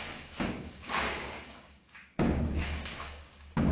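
Sledgehammer blows against a wall of hollow clay brick laid in cement mortar: three heavy strikes, roughly one and a half seconds apart, each crashing and trailing off as brick breaks.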